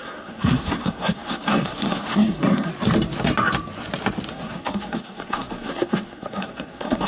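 Irregular clicks and rattles of a wire cage grate being handled and shifted, loudest in the first half.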